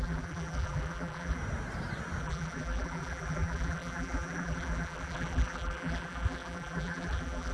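USA Trains New York Central PA-1/PB-1 diesel model locomotives, analog with no sound system, running on garden railway track: faint rhythmic clicking of the wheels over the rail joints with a thin steady high whine.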